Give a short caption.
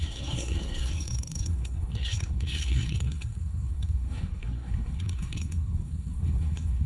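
Spinning reel being cranked in short spells, its gears whirring, while a hooked snakehead is reeled in.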